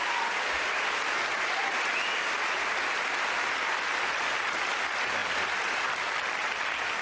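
Theatre audience applauding steadily, welcoming a guest onto the stage.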